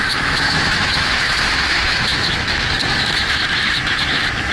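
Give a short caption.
Wind rushing over a camera on a moving motorcycle at road speed, with the motorcycle's engine running steadily underneath.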